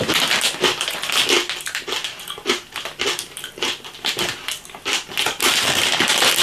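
Crinkling and rustling of a plastic snack bag of pork scratchings being handled, in scattered sharp crackles. About five and a half seconds in it turns denser and louder as a hand rummages down into the bag.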